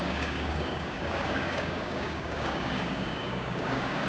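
Life Fitness water rowing machine being rowed: water churning in its tank and the mechanism running, a steady rushing rumble.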